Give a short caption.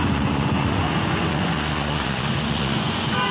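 Road traffic on a wet road: vehicle engines running and tyre hiss.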